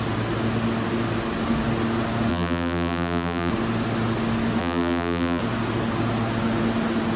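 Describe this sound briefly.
New York City subway train moving through the station.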